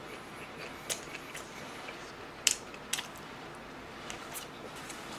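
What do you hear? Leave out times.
Close-miked eating sounds: chewing and mouth noises with many short sharp clicks.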